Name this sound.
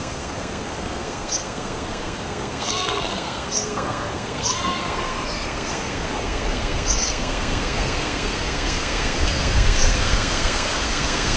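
animal call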